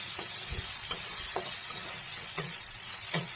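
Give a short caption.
Chopped onion, capsicum, garlic and ginger sizzling in hot oil in a kadhai while being stirred with a wooden spatula.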